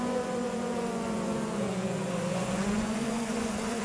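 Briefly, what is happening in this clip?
MJX Bugs 3 quadcopter's brushless motors and propellers whining in flight, heard from a camera mounted on the drone.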